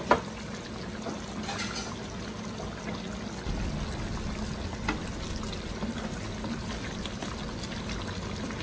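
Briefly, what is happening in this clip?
Chicken pieces in coconut-milk sauce simmering in an aluminium pan, a steady bubbling, while a spatula stirs and clicks sharply against the pan a few times.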